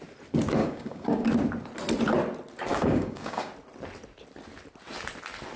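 Footsteps and irregular thuds and knocks as people move over a debris-strewn floor, with clothing rustling close to the microphone; the loudest knocks fall between about a half and three and a half seconds in.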